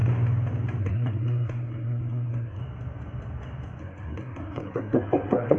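Paintbrush dabbing texture paint onto a plywood speaker box: a quick run of soft taps, about six a second, from about four and a half seconds in. Under it, a steady low hum fades away over the first half.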